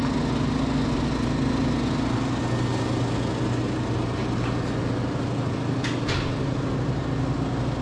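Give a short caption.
Vending machines running with a steady low mechanical hum, typical of a refrigerated machine's compressor and fans.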